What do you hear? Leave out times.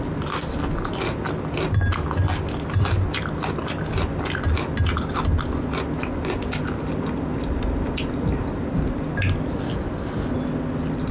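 Mouth chewing raw green onion.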